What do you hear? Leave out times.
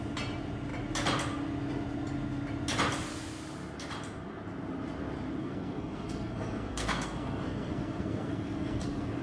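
Sheet-metal forming machine running with a steady hum while metal duct rings are worked and handled.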